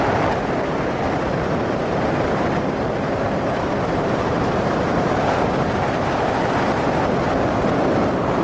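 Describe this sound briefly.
Steady wind rush over the microphone of a moving motorcycle, with engine and road noise blended underneath.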